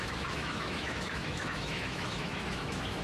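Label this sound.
water tap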